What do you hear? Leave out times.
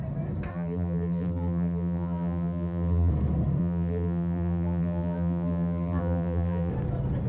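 Interior drone of a 2009 MAN 18.310 HOCL-NL city bus's compressed-natural-gas engine, running while the bus is under way, heard from inside the passenger cabin.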